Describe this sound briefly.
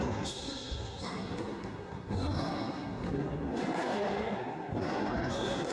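Squash ball thuds and shoe squeaks on a wooden squash court.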